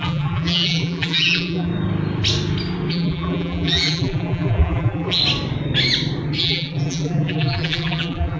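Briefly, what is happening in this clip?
Pet lineolated parakeet (konin) chirping: short, sharp, high calls, some single and some in quick runs, repeated throughout.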